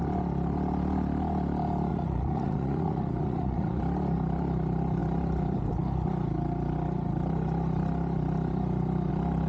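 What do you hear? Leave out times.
Honda Monkey 125's single-cylinder four-stroke engine idling steadily, with an even, unchanging note.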